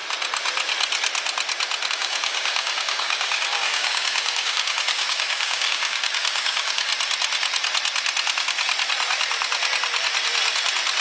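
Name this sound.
tractor engine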